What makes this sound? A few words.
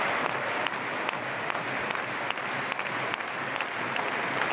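crowd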